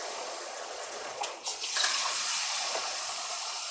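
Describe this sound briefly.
Chicken broth poured into a pot of hot butter-and-flour roux, sizzling and hissing and slowly dying down.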